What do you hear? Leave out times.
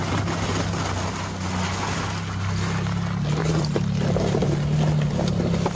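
Chevrolet Colorado pickup's engine running at low speed as it drives through a shallow, rocky creek.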